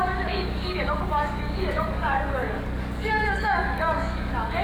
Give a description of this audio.
Walking through the site in protest, People and students occupied the Legislature, Binaural recordings